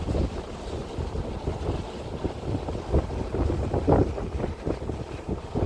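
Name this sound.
wind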